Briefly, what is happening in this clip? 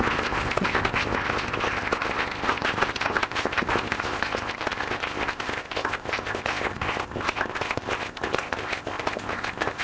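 Audience applauding steadily: many hands clapping together.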